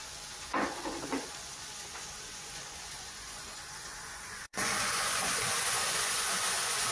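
A couple of sharp knocks of crockery on the worktop about half a second in, then, after a sudden break, a steady sizzle of onions and minced meat frying in an aluminium pot on a gas hob as they are stirred.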